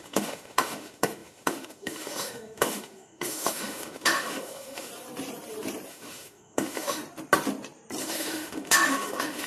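A metal spoon scraping and clinking against a stainless steel pan in irregular strokes, a few of them ringing briefly. It is stirring thick reduced milk with melted ghee mixed in, the last stage of cooking milk cake.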